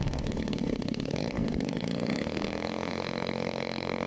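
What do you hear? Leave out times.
The 30cc DLE two-stroke petrol engine of a quarter-scale Cessna 182 radio-controlled model plane running.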